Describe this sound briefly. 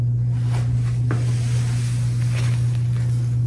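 Kiln shelf and posts lifted out of an electric kiln by hand: a few faint clicks and light knocks, with a soft scrape late on as the shelf comes out. A steady low hum runs underneath throughout and is louder than the handling.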